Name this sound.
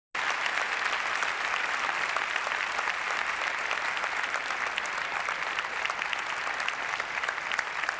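applause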